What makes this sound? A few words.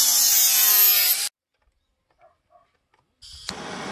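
angle grinder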